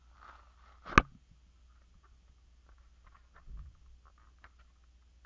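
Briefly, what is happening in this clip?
Cardboard-and-plastic blister packaging being peeled and pulled apart by hand: crinkling, scraping and a few sharp clicks.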